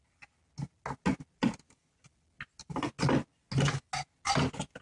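Irregular clicks, taps and rustles of a circuit board, ribbon cable and plastic connector being worked loose from a gutted CD-ROM drive, the loudest handling noises coming about three to five seconds in.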